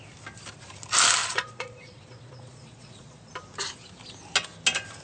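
Metal hand tools clicking and ratcheting on the front suspension bolts: scattered sharp clicks, with one short, loud, rasping burst about a second in.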